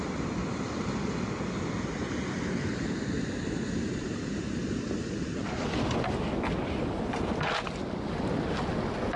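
Steady rushing of river water pouring over a weir. About five seconds in, it gives way to a canoe running whitewater: churning water with several sharp splashes and wind buffeting the microphone.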